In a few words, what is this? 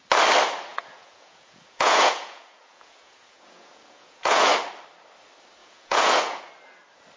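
pistol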